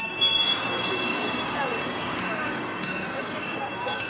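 Chimes ringing: several bright, high metallic tones struck one after another and left to ring over each other, with a louder strike just after the start and another about three seconds in, over a faint hiss of background noise.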